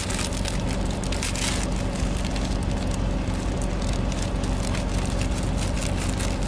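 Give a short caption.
Thin plastic snack packets crinkling as hands open them, and crushed white puffed snack discs crumbling and pattering into a palm: a dense, steady crackle of small ticks. Under it runs a steady low hum.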